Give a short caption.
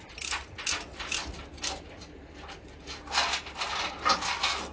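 Ratchet chain binder being cranked to tighten a tie-down chain on a load: fast, even ratcheting clicks in two long runs.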